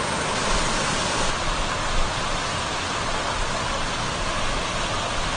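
Muddy flash-flood water rushing down a street, a steady rushing noise with a fluctuating low rumble. The sound changes abruptly about one and a half seconds in, where the footage cuts to another flooded street.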